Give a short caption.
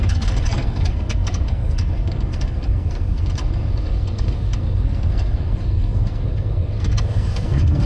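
Low, steady rumble of a bus's engine and road noise from inside the upper deck of a moving double-decker bus. Occasional knocks and bumps come through the body.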